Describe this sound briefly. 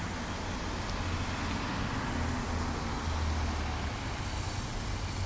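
Road traffic: a steady, deep noise of cars going by, swelling a little now and then as vehicles pass.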